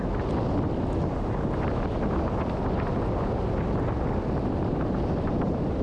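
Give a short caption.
Steady, loud wind buffeting the camera microphone as a skier moves downhill on a selfie-stick camera.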